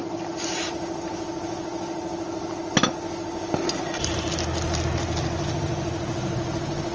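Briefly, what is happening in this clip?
A steady mechanical hum runs throughout.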